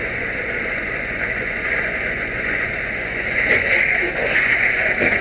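Fire hose nozzle spraying a hard, steady stream of water onto an excavator that has been on fire. The hiss and splatter grow louder about three seconds in.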